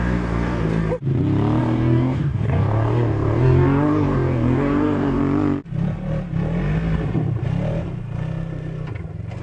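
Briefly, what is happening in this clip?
Side-by-side UTV engines revving hard as the machines climb a rocky slope, pitch rising and falling with the throttle. It is several separate runs joined by sudden cuts.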